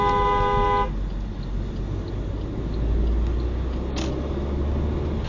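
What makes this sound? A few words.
car horn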